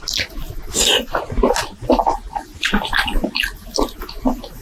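A person eating beef tendon, close to a clip-on microphone: biting and chewing, heard as short, irregular mouth clicks and smacks several times a second.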